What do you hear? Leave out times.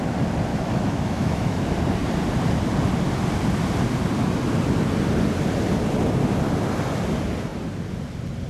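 Ocean surf breaking and washing toward the beach.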